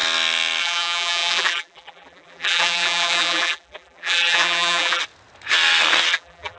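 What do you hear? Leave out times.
Makita XRH01 18V brushless SDS-Plus rotary hammer running with a chisel bit, chipping into old concrete. It hammers in about eight short bursts separated by brief pauses.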